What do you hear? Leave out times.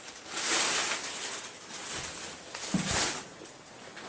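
Scattered bursts of rustling and handling noise with a few short, low vocal sounds, echoing in a small concrete room.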